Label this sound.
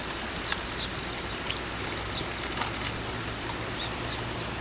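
bird ambience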